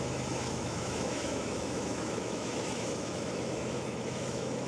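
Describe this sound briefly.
CN freight train's diesel locomotives sounding their horn at a level crossing.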